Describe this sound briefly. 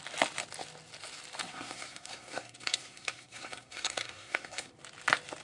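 A plastic courier mailer lined with bubble wrap being handled and cut open with scissors: irregular crinkling and rustling of plastic, broken by a few sharp snaps and snips.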